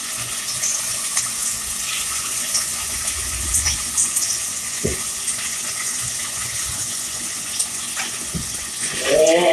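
Smoked meat frying in a little grease in a pot, a faint steady sizzle with scattered small ticks and pops. Near the end, a person's brief voiced sound rises above it.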